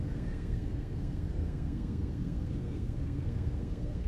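Steady low rumble with a faint hum: the background machinery and ventilation noise of a cruise ship, heard inside a cabin bathroom.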